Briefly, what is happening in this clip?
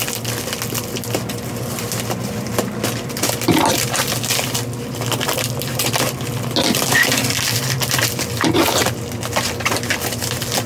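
A plastic shipping mailer crinkling and tearing as it is ripped open by hand, with a few sharp rips.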